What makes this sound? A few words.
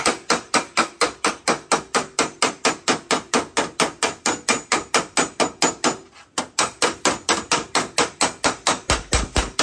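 hammer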